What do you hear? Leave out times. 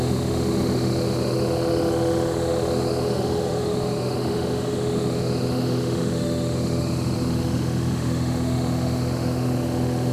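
Steady drone of a light aircraft's piston engine and propeller in cruise, heard from inside the cabin.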